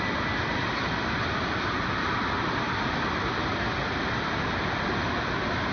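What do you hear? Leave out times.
Steady rush of water pouring out of a tube slide's exit and churning the splash pool.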